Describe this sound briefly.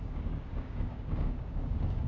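Steady wind rumble on the microphone and road noise from riding, with no clear engine tone standing out.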